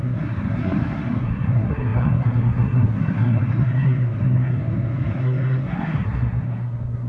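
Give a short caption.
Motor-vehicle noise, as of traffic going by, over a steady low hum.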